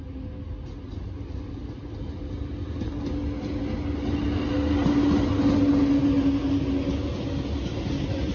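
Pair of VL80S AC electric freight locomotives hauling a freight train, approaching and passing: a low rumble with a steady hum that grows louder and peaks about five to six seconds in as the locomotives go by.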